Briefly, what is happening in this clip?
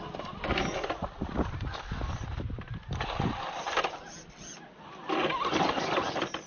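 Remo Hobby RC crawler's small electric motor and geartrain whining in several short bursts of throttle as the truck crawls up a rock step, with uneven wind rumble on the microphone.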